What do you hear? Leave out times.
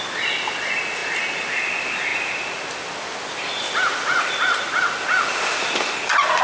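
Songbirds chirping faintly throughout.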